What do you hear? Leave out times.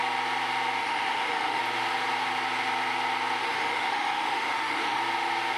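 A metal lathe runs steadily while machining a muzzle brake under flood coolant, a constant hum of motor and gearing over a hiss of coolant and cutting.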